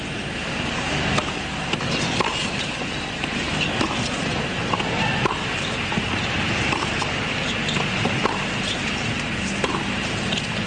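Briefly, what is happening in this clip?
Tennis rally on a hard court.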